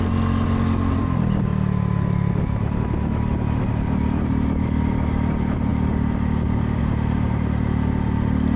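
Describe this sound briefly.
Kymco People scooter's engine running while riding, its pitch stepping up and down several times as the throttle is opened and eased, with wind and road noise rushing past.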